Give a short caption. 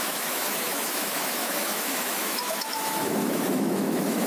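Heavy rain pouring onto a waterlogged paved street, a dense, steady hiss of splashing drops.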